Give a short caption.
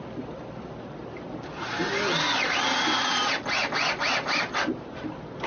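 Cordless drill driving a screw into a pine board.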